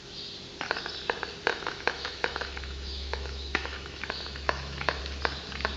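Metal spoon stirring thick yogurt in a plastic bowl: a run of light, irregular clicks and scrapes, a few a second, as the spoon knocks against the bowl.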